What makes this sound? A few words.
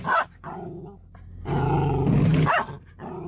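dog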